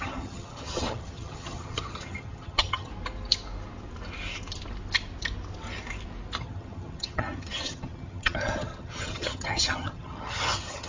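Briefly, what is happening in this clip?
Close-up chewing and smacking of braised pork trotter: irregular wet mouth clicks and smacks, with a few louder ones scattered through.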